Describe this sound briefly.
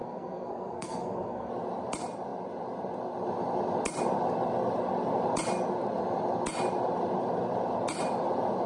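Hammer blows on a hand-held chisel set into a forged steel leaf on the anvil, cutting its veins.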